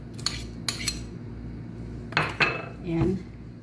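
A metal spoon clinking and scraping against a plate and a metal mixing pot as mango cubes are spooned in and stirred: a few sharp clinks, the loudest about two and a half seconds in.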